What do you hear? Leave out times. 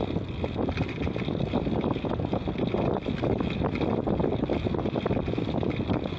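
Wind buffeting the microphone of a bike-mounted camera while cycling at about 25 km/h, with frequent knocks and rattles from the path surface.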